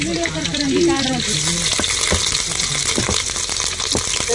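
Hot oil sizzling and crackling in an aluminium pot as spices are tipped in; the sizzle flares up sharply about one and a half seconds in.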